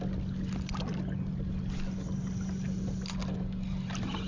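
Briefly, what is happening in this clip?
A boat motor running with a steady hum.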